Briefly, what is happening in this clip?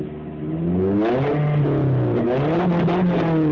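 Nissan Hardbody pickup's engine revving through Flowmaster mufflers and dual exhaust tips.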